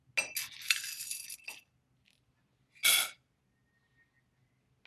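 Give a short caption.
Dry popcorn kernels tipped by the spoonful into a stainless steel saucepan, the hard kernels clinking and rattling on the metal in three short bursts.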